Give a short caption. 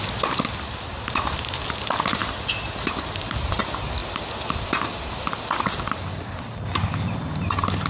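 Tennis balls struck by rackets and bouncing on the court: many sharp pops at irregular intervals.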